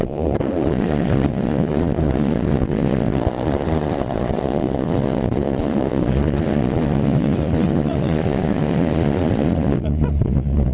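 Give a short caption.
Strong wind buffeting an action camera's microphone: a loud, steady low rumble.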